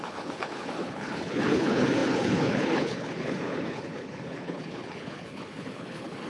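Snowboard sliding over groomed snow, a steady scraping rush. It swells about one and a half seconds in as the board's edge bites into a turn, then eases off.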